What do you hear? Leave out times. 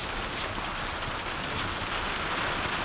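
People eating close to the microphone.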